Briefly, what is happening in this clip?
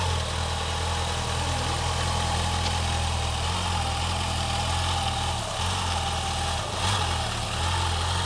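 Kawasaki Ninja ZX-6R 600cc inline-four sportbike engine running at low, fairly steady revs as the bike is ridden slowly through tight turns, the pitch rising and falling slightly.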